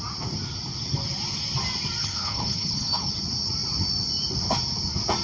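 Express train's LHB coach running at speed, heard from the open doorway: a steady low rumble of wheels on rails with a few sharp clicks, under a loud, steady high-pitched chirring of insects. The sound cuts off abruptly near the end.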